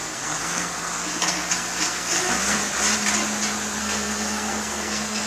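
Truck's diesel engine running as the tractor unit manoeuvres a container trailer, a steady hum whose pitch steps up about two and a half seconds in as the engine speeds up.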